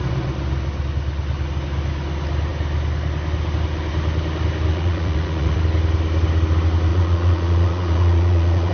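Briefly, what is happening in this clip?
TCDD DE 24000-class diesel-electric locomotive working hard as it pulls a heavy freight train away uphill.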